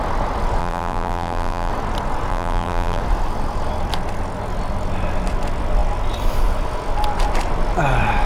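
Steady wind rush on the microphone and road noise from a road bike riding along a street with car traffic, with a few light clicks.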